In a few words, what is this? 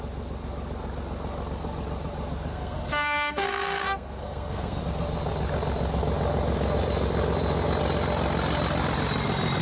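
diesel locomotive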